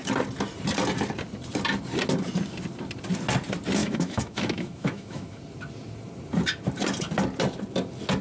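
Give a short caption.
Irregular clicks, knocks and clatter of hand work on a car's fuel tank mounting, some in quick clusters, with room rumble underneath.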